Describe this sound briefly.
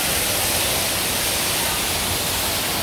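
Steady, even rushing noise across all pitches.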